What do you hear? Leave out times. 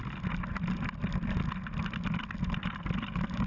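A mountain bike rolling fast over a dirt and rocky trail, heard from a camera mounted on the bike: a steady low wind rumble on the microphone with constant rattling and knocking from tyres on gravel and the bike shaking.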